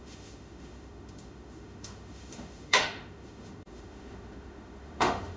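Cutlery and tableware being set down on a wooden serving board: a few light taps, then two sharp clinks about two seconds apart.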